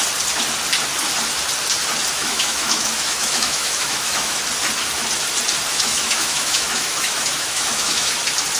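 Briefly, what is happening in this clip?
Heavy rain falling: a steady hiss with many small drop impacts throughout.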